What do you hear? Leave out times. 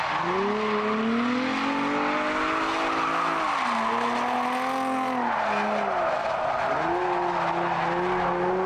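Nissan 350Z drift car sliding through a drift, its engine revving up and falling back several times over continuous tyre squeal.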